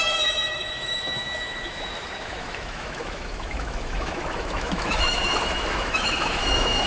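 Shallow water running and splashing over rocks. About five seconds in, a high, held violin-like note comes in over it.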